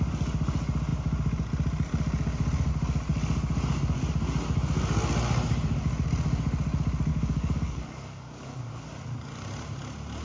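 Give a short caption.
Four-wheeler ATV engine revving hard under load as it spins donuts on a wet concrete floor.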